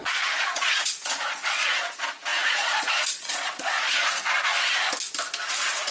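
Outside corner roller on an extendable pole being rolled up and down drywall corners, pressing PVC corner bead into wet joint compound: a busy run of clicks and rattles over a scraping hiss.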